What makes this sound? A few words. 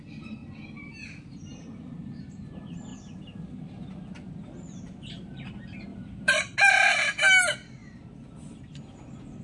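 rooster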